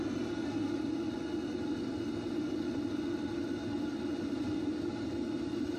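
Homemade bucket furnace firing to melt aluminium: its burner makes a loud, steady rushing noise that does not change.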